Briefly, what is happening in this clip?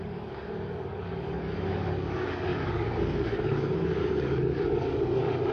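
Boeing B-17G Flying Fortress's four Wright Cyclone nine-cylinder radial engines and propellers in a low flypast.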